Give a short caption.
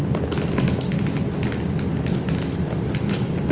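Crunchy Combos cheese-filled snack being chewed.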